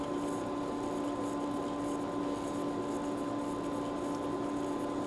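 Atari 1050 floppy drive's spindle motor spinning the drive during a rotational speed adjustment, a steady hum with a constant higher whine.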